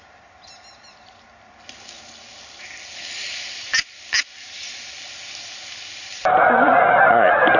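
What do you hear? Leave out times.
Scattered duck quacks, each short, with quiet between them.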